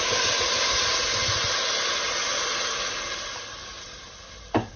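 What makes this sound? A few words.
broth sizzling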